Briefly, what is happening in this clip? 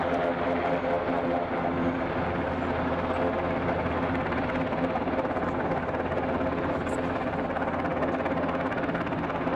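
Loud, steady drone of a helicopter's engine and rotor, unbroken throughout.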